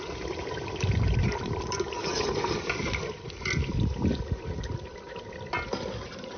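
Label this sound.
cooking pot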